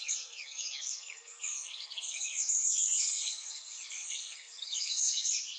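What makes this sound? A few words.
birds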